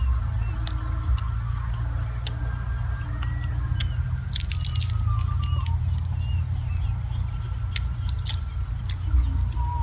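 Clicks and crackles of boiled chicken being pulled apart by hand and eaten, thickest about halfway through. Underneath is a steady low rumble, with a constant high-pitched insect drone and a few faint chirps above it.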